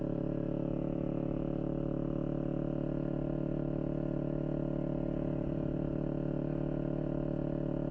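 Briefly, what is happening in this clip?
A motorcycle engine runs at a steady riding speed, heard from the rider's seat.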